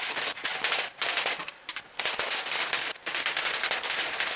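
Hammer striking a thin sheet of roofing aluminium, a rapid run of sharp metallic taps with a few short pauses, beating down the seam of a sheet-metal cone.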